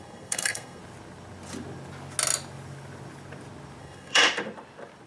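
Ratchet wrench clicking in two short bursts as it is swung back on a bolt in an engine bay, then one loud clank about four seconds in.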